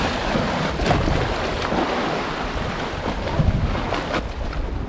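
Wind blowing on the microphone, with small waves splashing and washing against a stone seawall.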